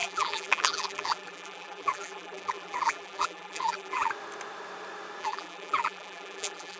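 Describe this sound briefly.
Fast-forwarded workbench sounds from handling tools and amplifier parts during a power-pack swap.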